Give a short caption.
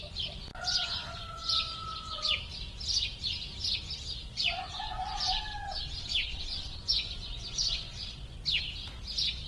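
A dense chorus of small birds chirping rapidly, with farmyard fowl calling over it a few times in drawn-out falling calls.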